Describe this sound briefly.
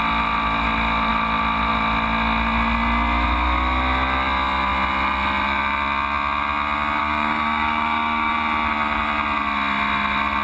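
Ducati Panigale V4's V4 engine running hard on track.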